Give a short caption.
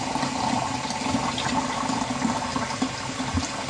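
Kitchen tap running into a small stainless steel cup.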